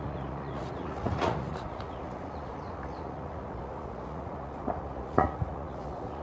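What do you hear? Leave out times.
A few scattered knocks and thumps from someone moving about on a tarp-covered roof.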